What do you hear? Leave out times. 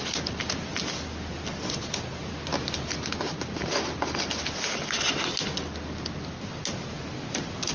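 Origami paper being folded and creased by hand: irregular rustling and crinkling with many short, sharp crackles as flaps are pressed flat.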